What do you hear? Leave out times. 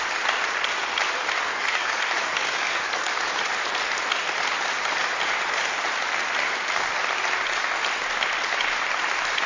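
Sparse concert-hall audience applauding steadily.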